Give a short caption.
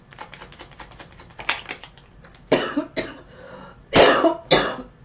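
A person having a coughing fit: several harsh coughs in three clusters.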